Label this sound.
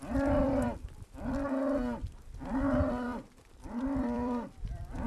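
cow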